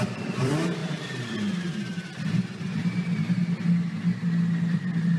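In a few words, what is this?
car engine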